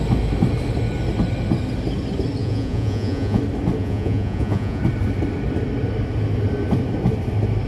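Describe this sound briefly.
Great Western Railway Hitachi Intercity Express Train passing slowly at close range: a steady low rumble with an irregular clatter of wheels over rail joints and points, and a high wheel squeal that wavers in pitch.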